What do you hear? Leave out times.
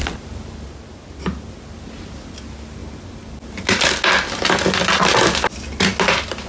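Hands crushing and crumbling blocks of gym chalk: a dense, crisp crackle of many small crunches and snaps.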